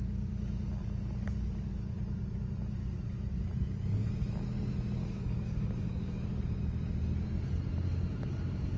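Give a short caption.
Steady low rumble of a vehicle travelling on a road: engine and road noise.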